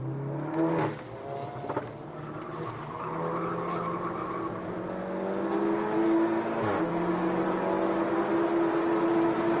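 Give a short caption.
SEAT León Cupra's turbocharged 2.0-litre four-cylinder engine heard from inside the cabin while driven hard on track. The revs climb and fall with the gear changes.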